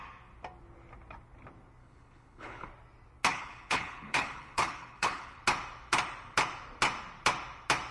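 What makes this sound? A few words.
hammer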